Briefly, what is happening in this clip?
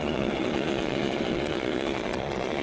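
Dry palm fronds being cut high in a palm tree, first a steady rasping cutting noise.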